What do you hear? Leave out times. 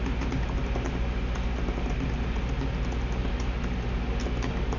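Computer keyboard typing: quick, irregular key clicks, fairly faint, over a low steady hum.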